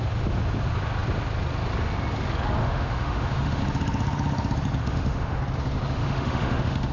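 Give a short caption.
Yamaha R15's single-cylinder engine running steadily under way at about 40 to 55 km/h, its pitch drifting slightly as road speed changes.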